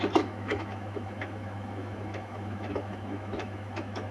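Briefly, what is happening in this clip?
Scattered clicks and light metallic knocks as a stand mixer's flat beater attachment is handled and fitted into place.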